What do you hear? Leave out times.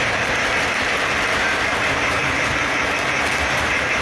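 Model train running on the layout's track: a steady rolling whir of the motor and wheels, with light clicking as the wheels pass over the rail joints.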